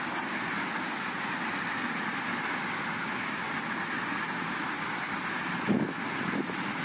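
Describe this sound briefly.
Steady rushing of a dam's discharge jet: water blasting from an outlet and crashing into the river below.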